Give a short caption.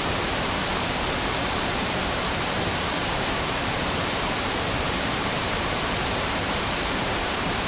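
TV static: a steady, even hiss of noise with no breaks or changes, brightest in the high end.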